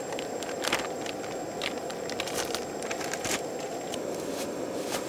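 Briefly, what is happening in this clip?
Portable gas canister stove burning under a lidded aluminium mess tin of steaming whelks, a steady rushing sound of flame and boiling water.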